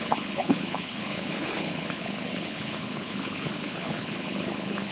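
Cornish Rex kitten purring steadily and faintly, close to the microphone. A couple of soft clicks come in the first second.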